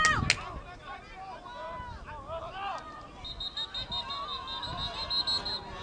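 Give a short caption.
Shouting voices on a football field.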